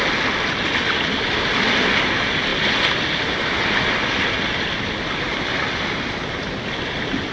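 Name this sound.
waves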